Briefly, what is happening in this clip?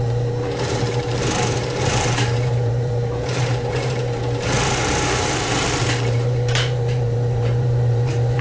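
Industrial overlock (serger) machine running a seam on a bra cup: its motor hums steadily.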